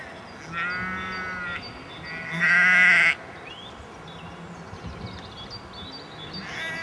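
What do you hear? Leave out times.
Sheep bleating.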